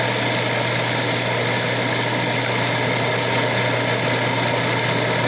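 Food processor running steadily, its motor humming as the blade grinds a nut pie-crust mixture.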